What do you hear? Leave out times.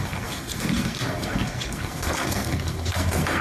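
Maltese puppies scuffling and pawing at a foil balloon.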